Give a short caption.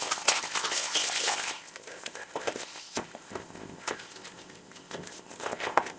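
Small hooked kahawai splashing and thrashing at the surface beside a kayak as it is pulled up on light line.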